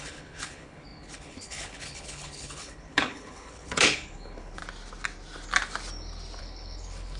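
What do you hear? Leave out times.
Hands handling a Samsung Galaxy Note 8 retail box and its contents during unboxing.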